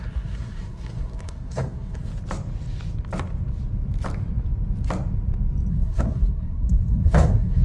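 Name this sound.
knife chopping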